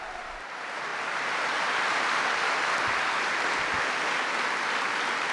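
Large crowd applauding in a big hall: steady clapping that swells a little about one and a half seconds in and then holds.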